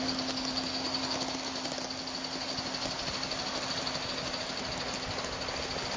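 Gauge 1 live-steam model of a BR 41 steam locomotive running along its metal track: a steady mechanical running and rattling sound with a constant low hum and a high whine.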